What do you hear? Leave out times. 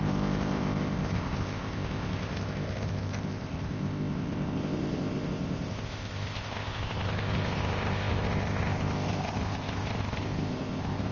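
A long column of motorcycles, mostly Harley-Davidson V-twin touring bikes, riding past at low speed, their engines blending into a steady rumble.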